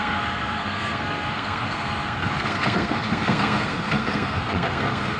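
Hitachi 310 excavator's diesel engine running steadily under load, with irregular knocks and clatter from about two and a half seconds in as it tips a bucket of rock into a dump truck's bed.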